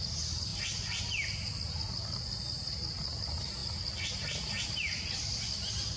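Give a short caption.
Steady, high-pitched insect drone.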